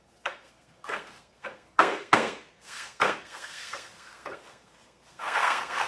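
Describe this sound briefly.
Drop-and-lock laminate planks being handled, slid over dimpled plastic underlayment and dropped into their locking joints: a run of sharp wooden knocks and clacks with stretches of rubbing, scraping slides.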